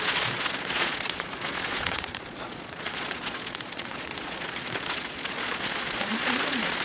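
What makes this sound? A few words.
background noise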